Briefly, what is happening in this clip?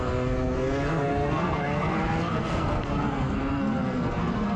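Small two-stroke dirt bike engines revving hard and backing off over and over, their high pitch rising and falling with the throttle.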